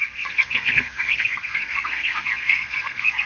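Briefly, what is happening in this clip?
A large flock of 17-day-old broiler chicks cheeping together: a dense, continuous chorus of short high chirps.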